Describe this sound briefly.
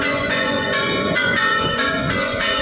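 Three church bells tuned A3, B3 and C-sharp4 ringing in a quick, continuous festive peal for the noon ringing.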